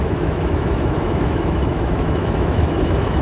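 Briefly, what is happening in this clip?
Class 50 diesel locomotive 50033 with its English Electric 16CSVT V16 engine.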